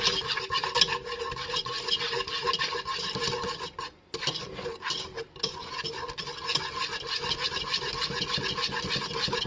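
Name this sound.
whisk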